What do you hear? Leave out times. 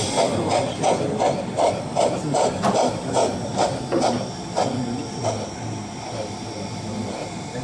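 Steam sound of a gauge 1 brass model of a Prussian T 9.3 (class 91.3-18) tank locomotive.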